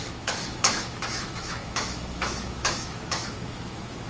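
Chalk on a blackboard: about eight short, unevenly spaced strokes and taps as lines are drawn.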